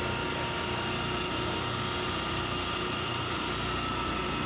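ALAR Auto-Vac drum vacuum filter's electric pump motors and vacuum pump running steadily: a constant hum with a few steady high whining tones.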